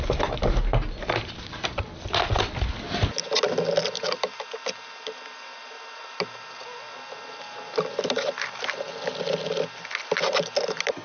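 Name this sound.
plastic container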